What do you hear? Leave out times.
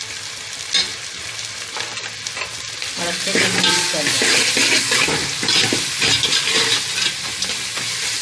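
Sliced onions frying in hot oil in a steel pot, sizzling steadily, as a ladle stirs in the powdered spices and salt, scraping and now and then knocking against the pot.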